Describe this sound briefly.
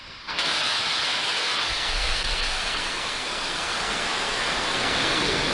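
Falcon 9 rocket's nine Merlin engines at liftoff.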